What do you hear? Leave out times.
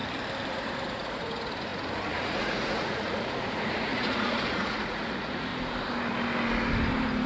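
Road traffic heard from a motorcycle in slow city traffic: cars passing close by in several swells over a steady bed of road and engine noise.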